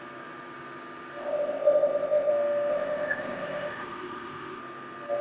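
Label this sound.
whine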